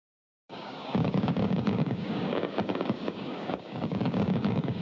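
Fireworks crackling and popping in a dense, continuous stream. The sound drops out completely for a moment at the start and resumes under a second in.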